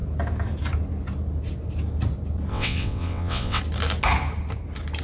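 Plastic parts of a split air conditioner's indoor unit clicking and rattling as the blower fan's bearing housing is fitted back into the side frame, with one sharp, loud click about four seconds in.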